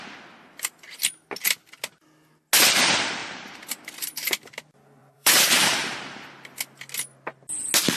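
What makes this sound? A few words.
rifle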